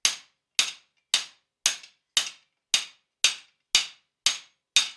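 Hand hammer striking the top die of a guillotine tool on the anvil in a steady rhythm, about two blows a second, each a sharp metallic hit that fades quickly. The blows are butchering the shoulder of a tenon into a hot iron bar.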